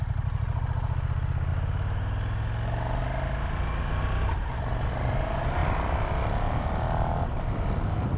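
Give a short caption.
KTM 1290 Super Duke R's V-twin engine idling.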